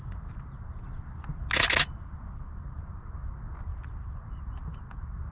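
Camera shutter firing in a short rapid burst about one and a half seconds in, and again right at the end. Faint high bird chirps and a low steady rumble run underneath.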